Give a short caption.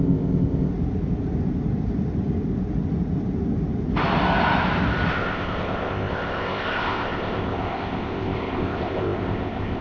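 Boeing 757-200 jet engines, Rolls-Royce RB211s, at takeoff power: a steady deep rumble through the takeoff roll and climb-out.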